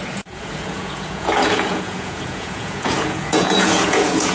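Sweet potato fries frying in hot oil in a metal kadai: a steady sizzle, with a perforated metal skimmer scraping and clattering against the pan as the fries are stirred, about one and a half seconds in and again near the end.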